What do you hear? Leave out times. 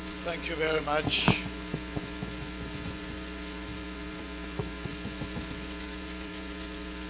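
Steady electrical mains hum from the church's sound system.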